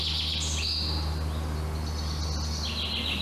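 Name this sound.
bird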